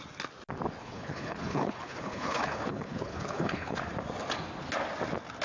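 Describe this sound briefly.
Skateboard wheels rolling over pavement, with sharp clacks of the board hitting the ground as tricks are popped and landed.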